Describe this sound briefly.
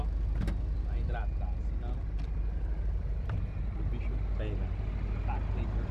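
A truck's diesel engine rumbling steadily.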